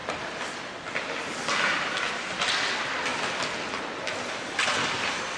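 Ice hockey play: skate blades scraping and hissing on the ice in several bursts, with sharp clacks of sticks and puck.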